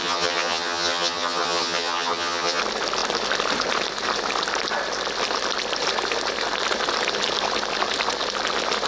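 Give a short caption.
Thick jengkol stew simmering in an aluminium wok, its sauce bubbling with a steady dense crackle of small pops.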